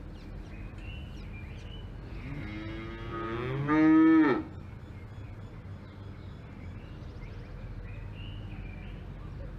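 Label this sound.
cow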